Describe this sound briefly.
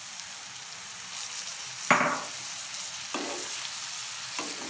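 Whole royna fish and sliced aubergine sizzling in hot oil in a karahi as a wooden spatula stirs them.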